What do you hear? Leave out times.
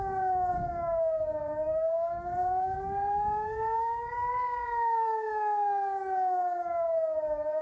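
Civil defense air-raid siren sounding a rocket alert.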